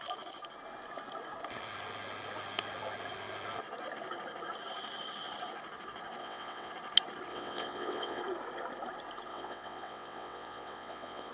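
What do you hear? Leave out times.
Scuba diver's exhaled bubbles from the regulator, heard underwater.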